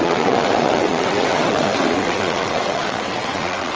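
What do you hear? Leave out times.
V/Line VLocity diesel railcar set passing at speed.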